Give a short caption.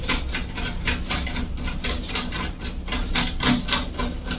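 Screwdriver working a terminal screw on a miniature circuit breaker.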